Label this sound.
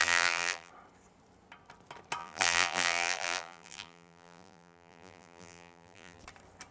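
impact gun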